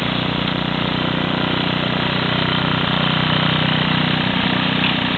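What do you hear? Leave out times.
Snow blower engine running steadily while clearing snow, its note shifting a couple of times as the load changes.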